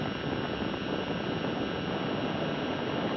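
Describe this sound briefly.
Onboard sound of an Align T-Rex 600 ESP electric RC helicopter in flight: a steady whine of motor and gears over the rotor noise.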